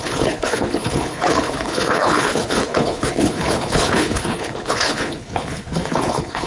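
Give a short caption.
Nylon and cotton fabric rustling and crinkling in irregular handling noises as a zippered bag is pulled right side out through the opening in its lining.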